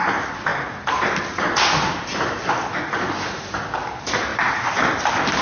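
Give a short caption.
Table tennis rally: the ball clicking back and forth off the paddles and the table.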